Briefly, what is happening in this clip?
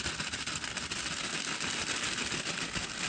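Loud crinkling and rustling of something being handled close to the microphone.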